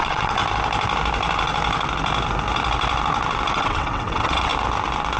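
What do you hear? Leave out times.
Steady buzzing of a small motor running continuously.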